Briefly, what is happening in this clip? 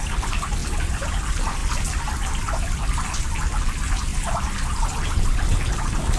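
Steady rushing noise of running or trickling water, with faint irregular ticks through it.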